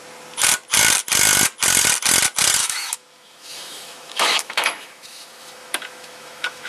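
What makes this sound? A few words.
impact wrench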